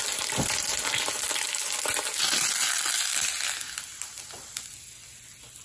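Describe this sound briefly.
An egg sizzling and crackling in oil in an IKEA Sensuell stainless steel frying pan.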